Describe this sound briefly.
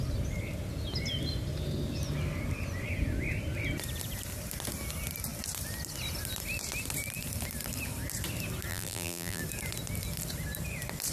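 Birds chirping and calling.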